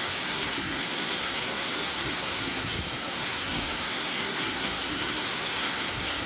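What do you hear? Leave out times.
Minoh Falls pouring down a rock face: a loud, steady rush of falling water that does not change in level.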